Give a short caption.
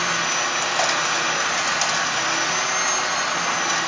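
Mack Granite concrete mixer truck running steadily while its drum discharges concrete down the chute.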